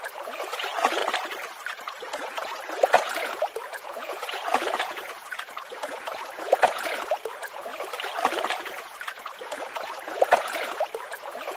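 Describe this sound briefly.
Small waves lapping and splashing against the side of a boat.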